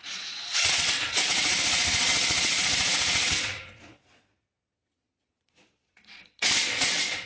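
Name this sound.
impact driver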